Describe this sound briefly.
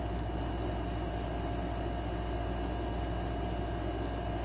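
A loud, steady mechanical hum with a constant whining tone in it, unchanging, and a few faint ticks.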